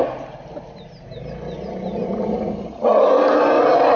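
Elephant trumpeting: a loud blare cuts off just after the start, and another breaks in suddenly about three seconds in. Between them is a quieter stretch with a few faint, short, high chirps.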